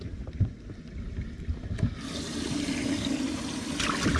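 Water running or pouring steadily for about three seconds, starting about two seconds in, with a low hum under it. A few knocks come before it and near the end.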